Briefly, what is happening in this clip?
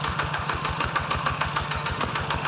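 Two-wheel walking tractor's single-cylinder diesel engine running steadily under load as it pulls a plow through dry field soil, with an even, rapid chugging beat.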